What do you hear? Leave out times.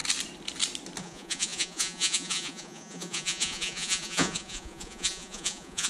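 Two plastic 3x3 speed cubes, one of them a Mini Valk3M, being turned fast: a dense run of quick clicks and clacks.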